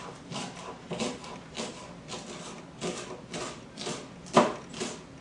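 Knife chopping spring onions on a cutting board: a run of short, even knocks about two a second, one harder stroke about four and a half seconds in.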